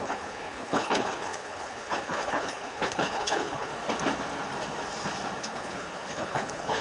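JR East electric commuter train running on the rails, a steady rolling noise broken by irregular sharp clacks of the wheels passing over rail joints and points.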